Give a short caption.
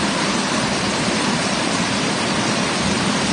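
Water pouring over a small concrete weir into a shallow river: a steady rushing that does not change.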